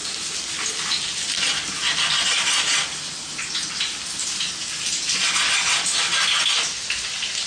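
Chef's knife sawing through a kimbap roll on a wooden cutting board: two slow slices, each a second or two of crisp rasping as the blade cuts through the dried seaweed wrap and rice.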